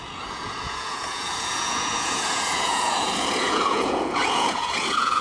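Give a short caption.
Brushless electric motor whine of a 1/5-scale RC monster truck with a Castle Creations Mamba Monster 2200kv system on a 4-cell LiPo, rising and falling in pitch with the throttle, along with tyre noise.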